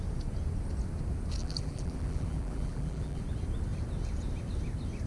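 Steady low wind rumble on the microphone. A bird sings a quick run of short chirps in the second half, and there are a couple of sharp clicks a little after a second in.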